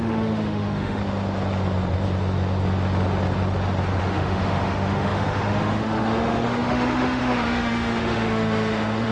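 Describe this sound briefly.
Aprilia Tuono V4's V4 engine running hard on track, its pitch rising and falling slowly, with wind rushing over the microphone.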